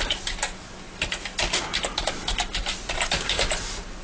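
Computer keyboard typing: a run of light, irregular keystroke clicks.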